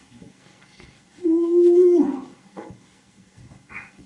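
A man's closed-mouth hum of satisfaction, 'mmm', held on one pitch for just under a second and dropping at the end. Around it is faint rubbing of a towel dabbed on the face.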